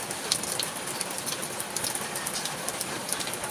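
Steady rain falling, an even hiss with many small drop taps.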